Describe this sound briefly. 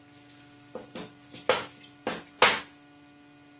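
Metal parts of a water-bike pedal drive clinking and knocking as they are handled.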